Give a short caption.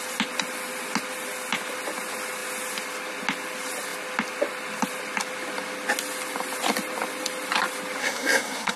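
Hand chisel work in a hardwood slab: scattered sharp taps and paring strokes.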